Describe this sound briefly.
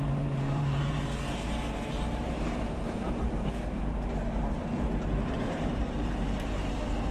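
Bus engines and road noise at highway speed heard from inside a following bus's cabin: a steady low rumble that includes the growling ('ngorok') aftermarket exhaust of the bus just ahead.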